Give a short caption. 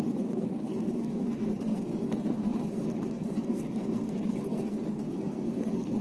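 Steady cabin noise inside an Airbus A350 jet airliner on its descent: an even, low drone of the engines and the airflow over the fuselage, unchanging throughout.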